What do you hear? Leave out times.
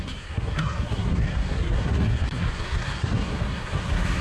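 Wind buffeting a bike-mounted camera's microphone while cycling on a wet, snowy cycle path, a steady rumble and rush with tyre hiss on the wet surface.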